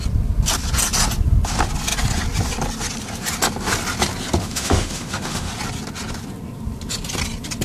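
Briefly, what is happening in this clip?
Cardboard egg-crate flats in a plastic roach bin being lifted and shuffled, scraping and rubbing against each other and the bin in a run of irregular scrapes.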